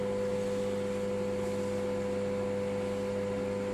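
DeLonghi microwave oven running on full power, a steady electrical hum with an even tone. The popcorn bag inside has not started popping yet.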